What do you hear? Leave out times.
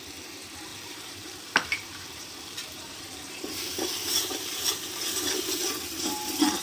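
Spices frying with a steady sizzle in hot oil in an aluminium cooking pot.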